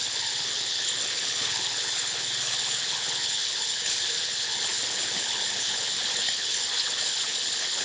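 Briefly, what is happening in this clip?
Steady high-pitched drone of a forest insect chorus, with a thin whine held on one high note.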